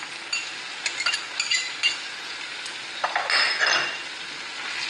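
Cherry tomatoes, garlic and capers sizzling in oil in a frying pan as canned tuna is tipped in from a small bowl, with light clinks against the pan in the first two seconds and a louder burst of noise about three and a half seconds in.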